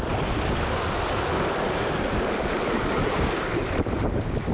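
Rushing river whitewater, a dense, steady wash of moving water, with wind buffeting the microphone.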